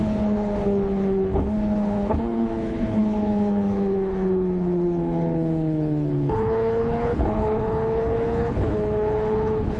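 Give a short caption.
Kawasaki ZX-10R inline-four sport bike engine under way, heard from the rider's seat. The engine note climbs and sags with the throttle and jumps suddenly several times as the rider changes gear.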